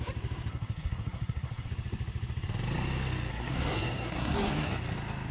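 ATV engines idling with a steady low putter; about two and a half seconds in, an ATV engine revs up louder as it pulls away.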